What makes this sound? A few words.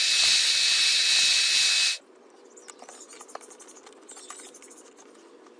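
air jet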